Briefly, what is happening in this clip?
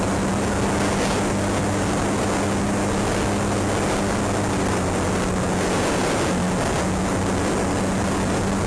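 Onboard sound of a Super Cub park-flyer RC plane's electric motor and propeller in flight, picked up right behind the propeller with wind rushing over the microphone.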